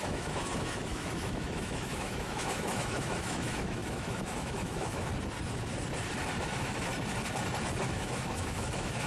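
Steady rushing rumble of a passenger train running at speed, wheels on the track and air rushing past, heard from a carriage window.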